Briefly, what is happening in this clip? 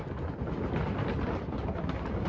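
Motorcycle crossing a steel bridge, the deck rattling and clattering under the wheels in a rapid run of knocks over the engine's running.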